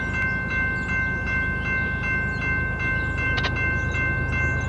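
Railroad grade crossing bell ringing steadily at about two and a half strikes a second, warning of an approaching train, over a low steady rumble.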